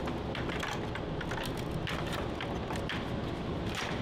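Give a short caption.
Wooden pallet boards being handled on concrete.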